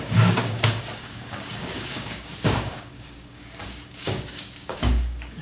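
Handling noise from laptop parts being moved about: irregular knocks, clicks and rustles, with a dull thump about four and a half seconds in.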